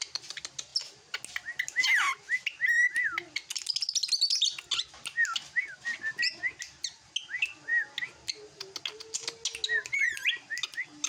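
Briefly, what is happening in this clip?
Young drongo singing: a rapid, varied run of chirps, squeaky notes and short whistles in bursts separated by brief pauses.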